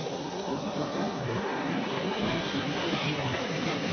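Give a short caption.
Ocean surf breaking on a sandy beach: a steady rush of waves that slowly swells and fades.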